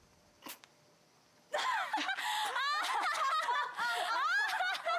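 Two young women laughing loudly together in an exaggerated, theatrical villains' laugh, starting about two seconds in. Before it the sound is quiet apart from one short click.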